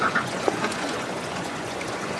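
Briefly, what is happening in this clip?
Ducks quacking in several runs of quick, repeated calls.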